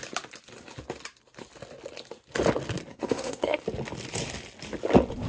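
Clear plastic shrink wrap crinkling and tearing as it is peeled off a cardboard box, in irregular crackles. Near the end comes a louder, deeper rustle and thump.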